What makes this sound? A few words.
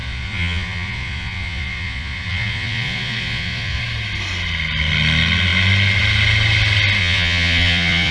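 buggy engine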